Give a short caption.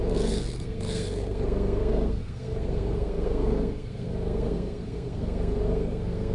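Pontoon boat's outboard motor running steadily at trolling speed, heard from inside the canvas enclosure, its note swelling and dipping slightly.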